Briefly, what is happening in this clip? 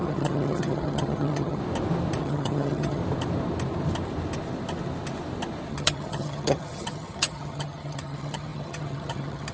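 Engine and road rumble heard inside a car cabin.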